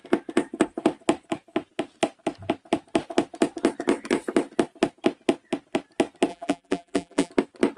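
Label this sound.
punch needle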